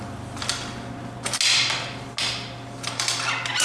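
Metal clacks and clicks of a RadExpand 5 folding e-bike's frame hinge and folding latch being swung together and locked shut. The loudest knock comes about one and a half seconds in, another about two and a half seconds in, and a quick run of small clicks near the end.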